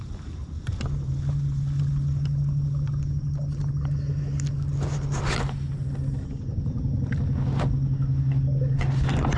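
A boat motor running at low speed with a steady low hum, easing off briefly twice. Scattered sharp clicks of rod and reel handling sit on top, the loudest about five seconds in.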